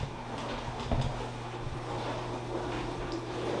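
Dishwasher running with a steady hum and wash noise, with a few soft low thumps near the start and about a second in.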